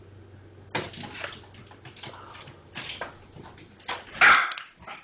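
Three-month-old Yorkshire terrier puppy yapping in a string of short bursts that starts about half a second in, the loudest about four seconds in.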